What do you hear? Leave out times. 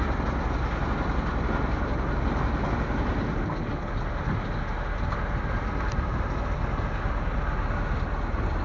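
Steady, loud drone of a Mekong passenger slow boat's engine, heard from on board while the boat is under way, mixed with the rush of water and wind.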